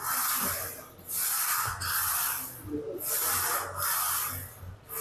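A man breathing hard and hissing through each rep of a set of bent-over rows on a Smith machine bar: about six sharp breaths, roughly one a second, with no voice in them.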